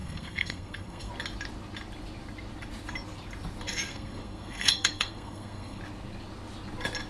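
A few light metallic clinks and taps, the loudest cluster about five seconds in, as a small metal bracket and its loose steel pin are handled and turned over.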